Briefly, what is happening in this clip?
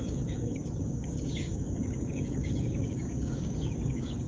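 Sparrows chirping in many short calls throughout, over a steady high-pitched insect drone and a low background rumble.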